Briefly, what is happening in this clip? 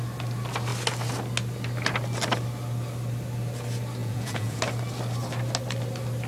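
Handling noise: scattered light clicks and taps.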